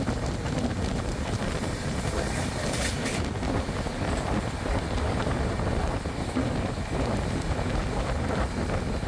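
Passenger train running at speed: a steady rumble of the coach wheels on the track, with wind buffeting the microphone. A brief hiss rises over it about two and a half seconds in.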